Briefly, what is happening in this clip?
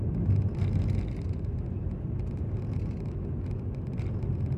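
A car driving on a paved road, heard from inside the cabin: a steady low rumble of engine and road noise.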